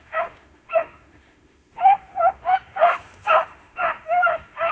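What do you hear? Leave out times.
Pack of beagles baying on a rabbit's trail, a fast, steady run of short yelps that continues throughout.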